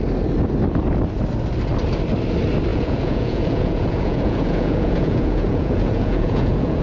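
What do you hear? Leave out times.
Outdoor air-conditioning condensing unit running, its fan and compressor giving a loud, steady rush of air over a low hum, with refrigerant gauges connected while the system settles.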